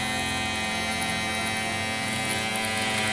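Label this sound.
electric shaver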